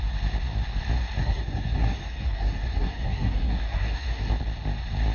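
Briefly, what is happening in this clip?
Wind rush and engine sound from a BMW R1150GS Adventure's boxer twin riding at speed down a corrugated dirt road. Wind buffets the bike-mounted microphone, with steady small jolts from the road.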